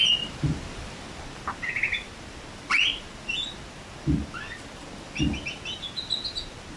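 Domestic canary singing faintly: sharp rising chirps about every three seconds, with short runs of quick notes between them. A few faint low thumps come in between.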